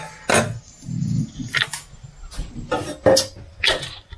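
Scattered sharp clicks and knocks of kitchen utensils and dishes being handled, about five separate strikes with a short muffled rumble between them.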